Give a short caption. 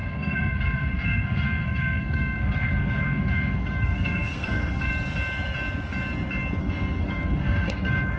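Grade-crossing warning bell ringing steadily over the low rumble of a diesel freight locomotive approaching the crossing.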